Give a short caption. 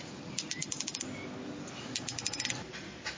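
Small masonry trowel clinking and scraping on miniature bricks and mortar: sharp metallic taps in irregular clusters as bricks are set and tapped into place.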